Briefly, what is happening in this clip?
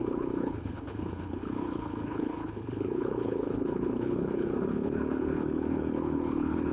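A 2005 Suzuki DRZ400S's single-cylinder four-stroke engine runs as the bike is ridden along a dirt trail.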